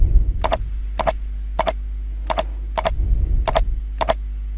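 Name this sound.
computer mouse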